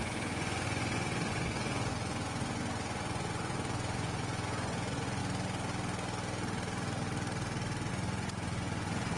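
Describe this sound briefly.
A small boat's engine running steadily, a constant low hum, with the boat under way on the river.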